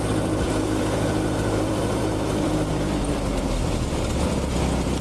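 Massey Ferguson 35 tractor's Continental Z-series gasoline engine revved up and held at raised speed, then easing back toward idle about four seconds in. It runs steadily under its newly replaced ball-type governor, which now holds the revs instead of letting the engine over-rev.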